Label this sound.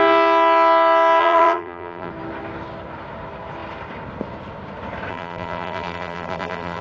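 train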